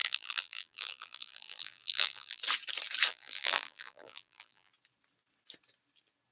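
Foil trading-card pack wrapper being torn open and crinkled by hand, a quick run of rips and crackles that stops about four and a half seconds in, followed by a couple of faint ticks of card handling.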